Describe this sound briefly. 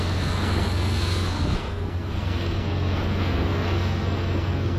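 Motorboat engine running steadily at speed, a constant low drone under the rush of water past the hull and wind buffeting the microphone.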